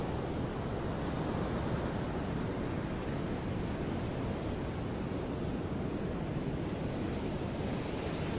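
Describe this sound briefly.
Ocean surf washing onto the shore as a steady, even rush of noise.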